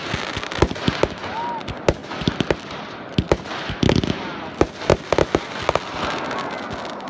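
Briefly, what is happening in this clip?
Multi-shot consumer fireworks cake firing.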